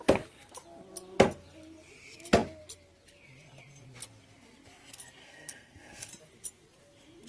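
A knife chopping on a cutting board: three sharp chops about a second apart, followed by lighter clinks and taps.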